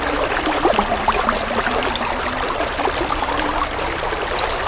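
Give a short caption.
Shallow mountain stream running over rocks: a steady babbling and trickling of water.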